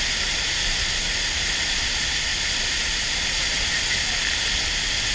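Large waterfall pouring into its plunge pool close by: a steady, even rushing of falling water with no breaks.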